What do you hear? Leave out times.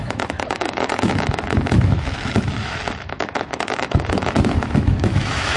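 Fireworks display: a continuous run of booms and dense crackling from bursting shells, the crackle swelling several times.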